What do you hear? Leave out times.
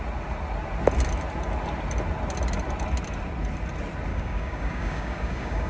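Steady low rumble of a car heard from inside the cabin: engine and road noise while driving.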